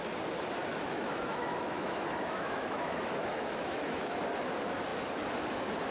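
Steady din of a crowded indoor exhibition hall: many distant voices blended into one continuous noise, with no single sound standing out.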